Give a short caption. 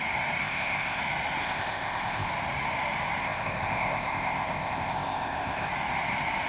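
Eurofighter Typhoon's twin Eurojet EJ200 turbofans idling on the ground, a steady jet whine and rush that holds level throughout.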